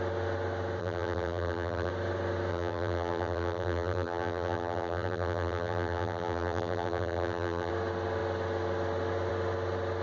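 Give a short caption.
Skid-steer loader engine running steadily at an even speed, heard close from the operator's seat, with a steady low hum and a few held higher tones over it.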